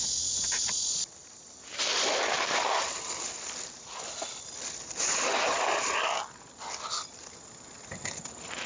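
A steady high insect chorus cuts off about a second in. Then dry cat kibble rattles into a ceramic bowl in several loud bursts, with plastic bag rustling. Near the end the insect buzz returns.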